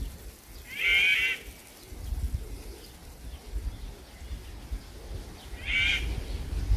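A wild mountain bird calling twice, about five seconds apart: each a short call of under a second made of several stacked tones, over a low rumble.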